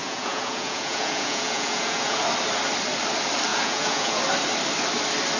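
Steady rushing background noise of a working kitchen with a faint steady hum, growing a little louder about a second in.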